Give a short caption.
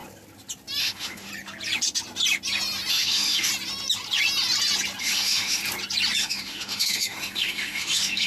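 Finches calling in repeated bursts of high-pitched chirping, with a faint steady low hum underneath.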